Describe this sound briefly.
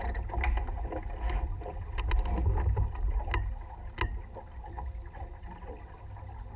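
Wind rumbling on the microphone and water noise of a small racing sailboat under way.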